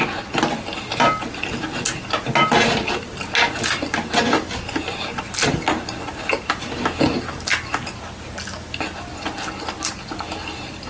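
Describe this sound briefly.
Fried chicken being torn apart and eaten by hand.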